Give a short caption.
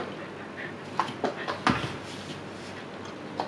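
Siberian husky in labor pawing and shuffling in shredded paper on the cardboard floor of her whelping box: irregular scratching, rustling and scattered clicks of claws on paper and cardboard.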